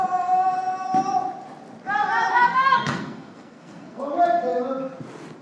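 High-pitched hollering of people cheering on riders in three long calls: one held steady for about a second and a half, a second that rises in pitch, and a shorter wavering one.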